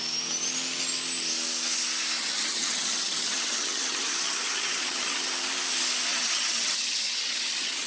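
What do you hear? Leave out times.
Turbocharged diesel engine of an International pro stock pulling tractor going to full throttle under the sled's load.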